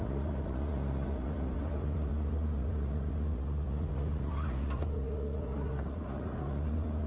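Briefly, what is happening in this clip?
Skid steer engine running steadily under load while it pushes a manure scraper along a concrete barn alley.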